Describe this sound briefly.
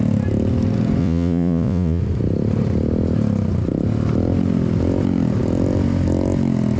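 Trail motorcycle engine being ridden.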